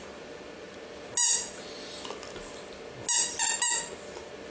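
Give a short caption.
A French bulldog chewing a squeaky chew toy, which lets out short high squeaks.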